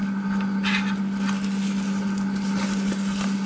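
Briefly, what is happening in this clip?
Light rustling and small clicks of hands handling a small LiPo battery and its charging leads and connectors on a plastic sheet, a few sharper clicks standing out, over a steady low electrical hum.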